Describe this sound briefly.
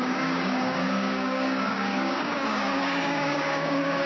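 Four-cylinder import race cars, a Nissan B13 Sentra with an SR20VE and a B20 VTEC Honda Civic hatch, holding steady revs at the line.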